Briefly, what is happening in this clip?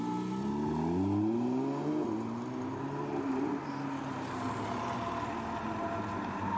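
Porsche 911 GT3's naturally aspirated flat-six accelerating away.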